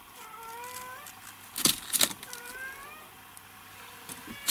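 A cat meowing faintly twice, each call rising in pitch. Sharp clicks or knocks, louder than the meows, come about two seconds in and again near the end.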